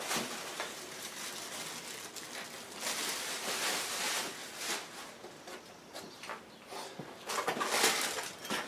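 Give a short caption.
Plastic parts packaging rustling and crinkling as it is handled, with a few sharp clicks of small metal parts being set down on the bench early on.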